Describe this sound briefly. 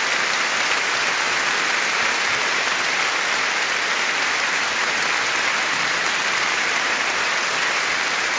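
Large concert-hall audience applauding, steady and full for most of the time.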